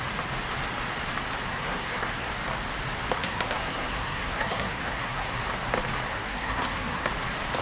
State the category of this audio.
Sound effects > Other